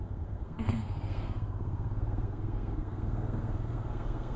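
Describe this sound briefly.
Royal Enfield Himalayan 411 single-cylinder motorcycle engine running at low speed on a rough track, with a broad rush of wind and tyre noise.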